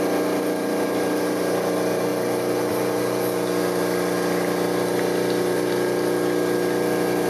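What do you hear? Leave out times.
Espresso machine's pump buzzing steadily as it runs water through the boiler, flushing out the citric acid descaling solution and drawing fresh solution in.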